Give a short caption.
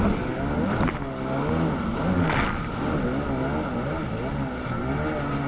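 Stand-up jet ski engine running hard, its pitch rising and falling as the throttle is worked, with water rushing under the hull.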